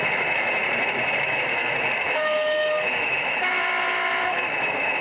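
Sound decoder in a model Class 40 diesel locomotive playing its engine running, then sounding a two-tone horn: a higher note about two seconds in, followed by a lower note lasting about a second.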